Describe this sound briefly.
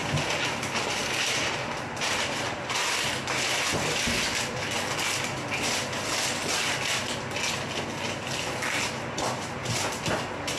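Rustling and crinkling of a thin white wrapper handled by hand, irregular and on and off, with light clicks and taps.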